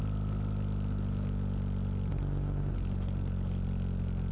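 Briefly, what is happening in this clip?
Motorcycle engine pulling along a winding road, its note rising and falling with the throttle.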